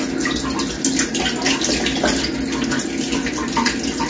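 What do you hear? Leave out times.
Water splashing and dripping in a toilet tank as hands work the flush valve canister and its new seal, with irregular small clicks and knocks of plastic parts.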